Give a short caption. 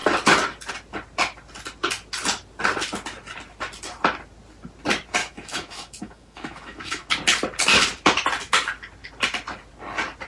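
Small plastic toy pieces clicking and rustling as they are handled and fitted into a plastic toy camper's fridge. The clicks come irregularly throughout.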